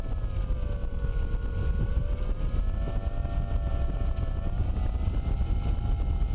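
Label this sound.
model airplane motor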